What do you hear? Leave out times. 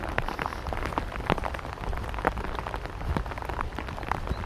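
Rain falling on a jacket hood, recorded on a mobile phone held underneath it: a steady hiss with many sharp, irregular taps of drops striking the hood.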